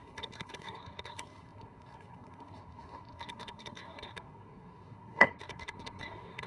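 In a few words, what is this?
RC crawler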